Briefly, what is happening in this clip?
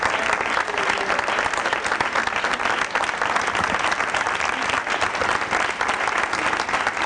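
Audience applauding: a dense, steady clatter of many hands clapping that keeps up without a break.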